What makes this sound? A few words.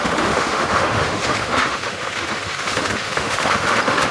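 storm wind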